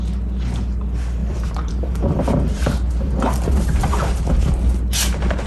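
Two dogs play-wrestling on a fabric couch: scuffling and rustling of bodies and paws on the cushions, busier from about halfway through, with a couple of sharper thumps.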